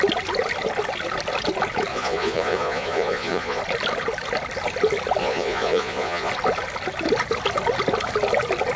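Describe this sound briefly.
Water trickling steadily in a small stream or inlet.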